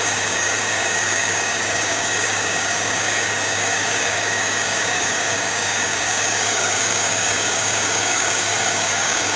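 Handheld electric heat gun blowing hot air, running steadily: an even hiss with a faint steady whine.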